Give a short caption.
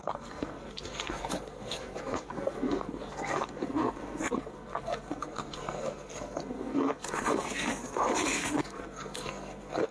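Close-miked crunching and chewing of matcha-dusted shaved ice, in repeated bursts of crackling, with a metal spoon scraping and clinking against a stainless steel bowl.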